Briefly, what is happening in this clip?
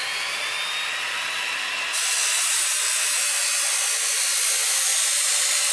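Chop saw cutting through a BMW S50 six-cylinder cam tray.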